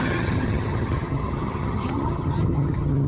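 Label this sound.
road traffic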